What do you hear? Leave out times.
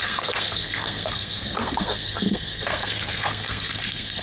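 Irregular splashing and squelching of hands and feet working through shallow water and soft mud in a flooded rice paddy, over a steady high-pitched drone.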